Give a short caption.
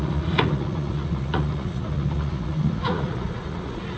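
Low rumbling drone from a horror film's soundtrack.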